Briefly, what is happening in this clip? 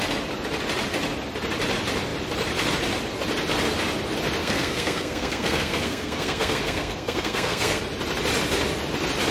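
Diesel train rolling past: a steady heavy rumble of the cars with a regular clatter of wheels over the rail joints.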